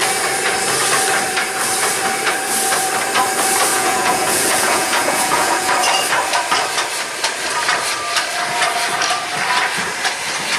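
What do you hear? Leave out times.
GNR N2 0-6-2T steam tank locomotive working past, its exhaust chuffing in regular beats over a hiss of steam, growing louder as it draws near and easing a little as it moves away.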